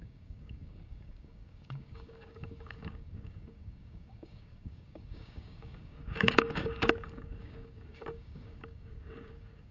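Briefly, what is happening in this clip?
Tarpon sit-on-top kayak being paddled on the sea.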